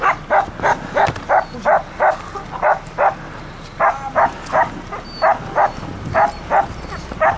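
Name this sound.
dog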